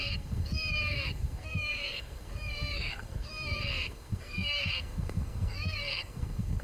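Predator call playing a prey-animal distress cry for coyotes, repeated about once a second. Each cry is a squeal that rises and falls, with a short raspy tail. Wind rumbles on the microphone underneath.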